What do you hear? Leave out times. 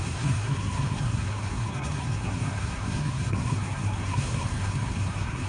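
A steady low-pitched hum, like a motor or appliance running.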